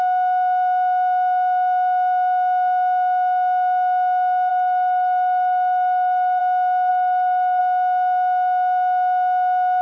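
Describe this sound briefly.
Steady line-up test tone recorded with the colour bars and slate at the head of a broadcast videotape.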